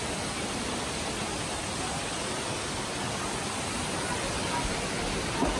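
Steady rush of running water, with one short knock about five and a half seconds in.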